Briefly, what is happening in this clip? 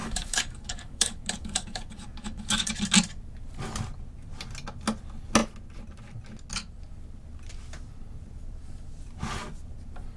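Hands working a small brass push-fit connector into a 3D printer's plastic extruder housing: irregular clicks, taps and rubbing of plastic and metal parts, with a steady low hum underneath.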